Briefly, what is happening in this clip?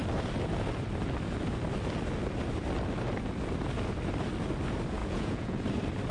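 Steady wind buffeting on the microphone: a loud, unbroken low rushing rumble.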